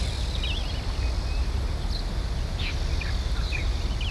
磺溪, 萬壽里 Jinshan District - Bird calls
Next to the stream, Bird calls
Zoom H4n+Rode NT4 ( SoundMap 20120711-22)